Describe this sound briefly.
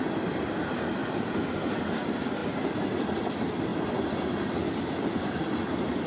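Florida East Coast freight train's cars rolling past at speed: a steady, loud rumble of steel wheels on the rails.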